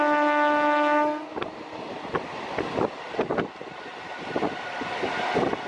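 Indian Railways electric train horn held in one long steady blast that cuts off about one and a half seconds in. Then the rattle and irregular clicking of a moving train's wheels and coaches, with wind on the microphone.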